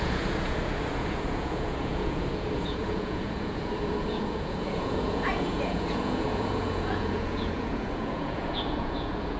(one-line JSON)
{"title": "Dongyuan St., East Dist., Hsinchu City - The morning street", "date": "2017-09-21 06:10:00", "description": "The morning street, traffic sound, Birds sound, Binaural recordings, Sony PCM D100+ Soundman OKM II", "latitude": "24.80", "longitude": "120.98", "altitude": "29", "timezone": "Asia/Taipei"}